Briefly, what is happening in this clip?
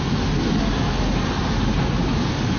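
Steady factory-floor noise: an even hiss and rumble of machinery and ventilation running, with no distinct knocks or tones.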